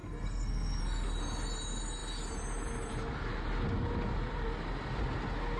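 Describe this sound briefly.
New Way Sidewinder automated side-loader garbage truck working: the engine runs throughout and the air brakes hiss several times.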